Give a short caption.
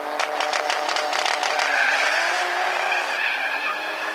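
Two cars, one a Toyota Mark II wagon, launching together from a standing start. Their engines rev up in rising pitch and drop back at each gear change, with a rapid crackle early in the launch and the tyres squealing.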